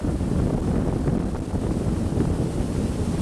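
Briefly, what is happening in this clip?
Wind buffeting the microphone over open lake water, with choppy water washing.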